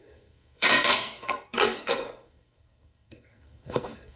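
Two short scraping clatters about one and two seconds in, as the plastic discharge chute and its steel spring are handled against the mower deck, then a few faint knocks near the end.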